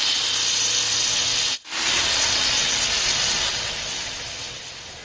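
Angle grinder with a cutting disc slicing through a granite strip: a loud, hissing grind that cuts out abruptly for a moment about one and a half seconds in, then resumes and gradually fades away.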